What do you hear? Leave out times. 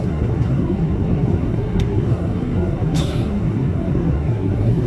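Steady low rumble of an airliner's cabin in flight.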